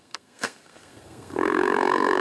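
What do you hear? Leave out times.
Repeated bursts of clattering and rustling in dry brush, in clusters with short pauses.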